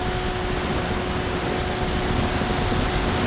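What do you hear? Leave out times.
Airflow rushing over the onboard camera's microphone of a Bixler 2 RC plane in flight, with the brushless electric motor's whine.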